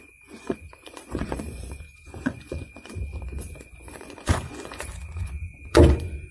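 Clicks and rustles of a hand-held wire-stripping tool biting and pulling the insulation off a red car power wire, with a sharp knock about five and a half seconds in, the loudest sound. A faint steady high tone runs underneath.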